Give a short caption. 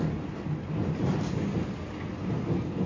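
Inside a Paris Métro MF 77 train car: the train rumbling on the track as it slows into the station, with scattered clicks and rattles.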